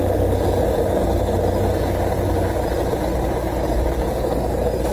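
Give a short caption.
Garden hose spraying water into a plastic bucket, filling it for a car wash: a steady splashing water noise with a low hum beneath.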